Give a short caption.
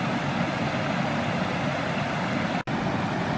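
Rushing water of a small creek waterfall pouring over rocks: a steady, dense rush.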